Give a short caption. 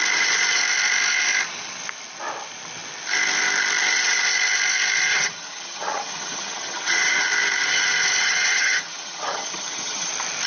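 Titan power checkering tool, its flexible-shaft-driven cutter running and cutting checkering lines into a black walnut gunstock.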